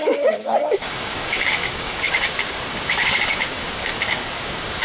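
A cat's wavering yowl trails off, then a tabby cat chattering: several short runs of rapid clicking chirps over a steady hiss.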